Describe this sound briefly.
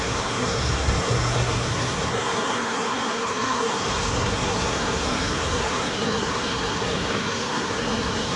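Vertical metal-cutting bandsaw running steadily while a metal plate is fed into its blade and cut along layout lines, with a steady hum and a hiss from the blade in the cut.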